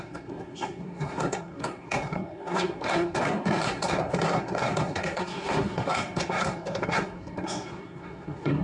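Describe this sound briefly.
Irregular clicks, taps and knocks of an MCB distribution box being handled, fingers working the screws on its edge and turning the enclosure over.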